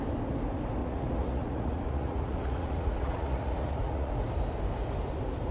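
Steady low rumble and hiss, with a faint even hum in it, under faint splashing of a hooked bass thrashing at the surface near the middle.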